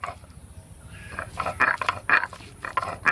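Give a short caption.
Garlic cloves being crushed and ground to a paste with a stone roller on a stone grinding slab (shil-nora): rapid, irregular clacking and scraping of stone on stone.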